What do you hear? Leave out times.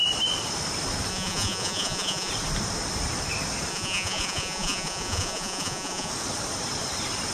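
Wild bush ambience.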